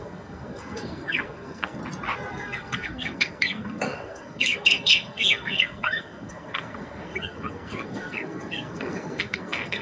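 Pet budgerigars chirping and chattering in quick short chirps, loudest in a busy run around the middle and picking up again near the end.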